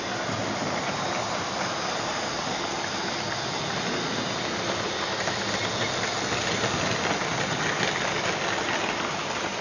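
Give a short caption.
Model trains running on a model railway layout: a steady whirring, rattling noise of the small motors and wheels on the track.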